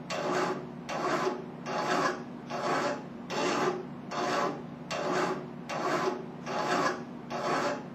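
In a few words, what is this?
hand file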